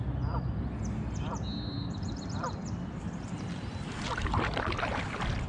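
Wind rumbling on the microphone as a canoe is paddled, with water splashing and dripping from a paddle stroke about four seconds in. A bird calls three times about a second apart in the first half, over faint high birdsong.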